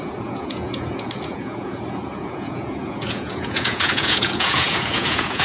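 Plastic-and-card packs of artificial nails being handled over a pile of them: a quiet start with a few faint ticks, then, about three seconds in, a couple of seconds of crackly rustling and clicking as one pack is set down and another picked up.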